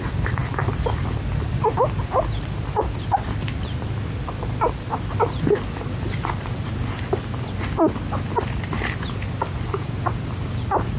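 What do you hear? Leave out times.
A litter of young puppies squeaking and whimpering in their den.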